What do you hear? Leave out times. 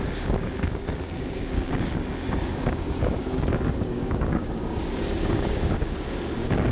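Vespa LXV 150 scooter's single-cylinder four-stroke engine running steadily at cruising speed, with wind buffeting the microphone.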